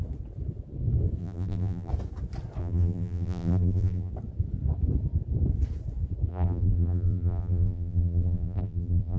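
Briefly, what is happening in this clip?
Irregular knocks and clatter of household things being handled and set down, over a steady low rumble.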